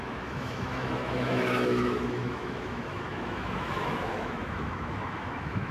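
A car driving past with its engine note audible, swelling to loudest about one and a half seconds in and fading away, followed by steady street traffic noise.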